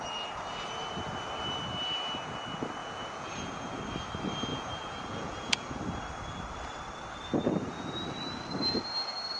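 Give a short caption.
Tamjets TJ80SE electric ducted fan with a Neu 1509 motor, powering a HABU 32 model jet in flight, giving a high whine whose pitch slides up and down with the throttle.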